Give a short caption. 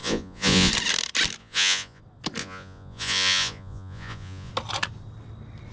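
Cordless impact wrench hammering on the rusted lug nuts of a century-old cast Dayton-style wheel hub, in several rattling bursts.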